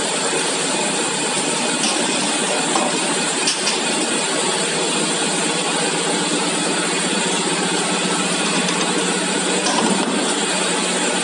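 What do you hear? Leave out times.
Steady machinery noise from a paint bucket filling line, with a few faint knocks now and then.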